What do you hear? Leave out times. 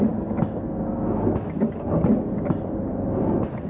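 Single-row four-side sealing liquid packing machine running as it fills and seals ketchup sachets: a steady mechanical clatter with repeated clicks.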